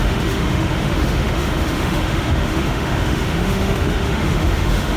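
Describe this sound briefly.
Steady road noise inside a moving car: tyres hissing on a rain-soaked, water-covered road.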